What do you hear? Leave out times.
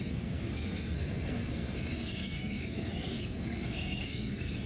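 Freight train of covered hopper cars rolling past at close range: a steady low rumble of wheels on rail, with short high-pitched wheel screeches coming and going.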